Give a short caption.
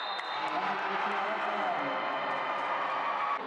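Sepak takraw ball being kicked and headed during a rally: a few sharp knocks scattered through, over voices of players and spectators.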